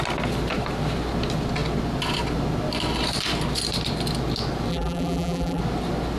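Small kitchen utensils clicking and clinking, such as measuring spoons against a bowl while ingredients are measured out. The clicks come in scattered groups and stop about four and a half seconds in, leaving a low steady hum.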